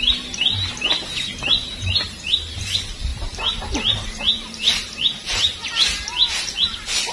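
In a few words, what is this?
broom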